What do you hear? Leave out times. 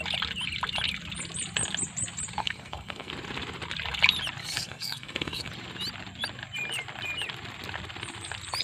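Oriental magpie-robins fluttering and scuffling in a wire cage as a pair is introduced for breeding: repeated wing flaps and rustling against the bars, with short high chirps and trills.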